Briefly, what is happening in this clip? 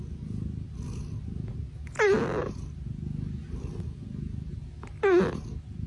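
Sleeping domestic cat purring steadily.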